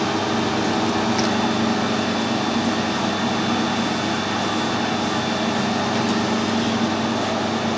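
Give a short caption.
A steady machine hum from the metal lathe.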